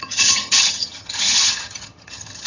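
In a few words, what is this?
Lego bricks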